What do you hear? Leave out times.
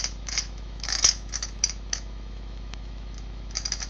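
White DoTS gravity puzzle, a clear plastic sphere with a cube inside, clicking and rattling as it is tilted and turned in the hand, its loose pieces rolling and dropping against the plastic.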